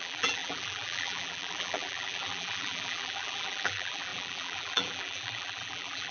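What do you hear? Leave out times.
Cut green beans and potato pieces sizzling steadily in oil in a steel kadai. A metal spatula clinks and scrapes against the pan as they are stirred.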